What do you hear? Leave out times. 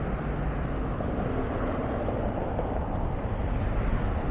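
Road traffic going by.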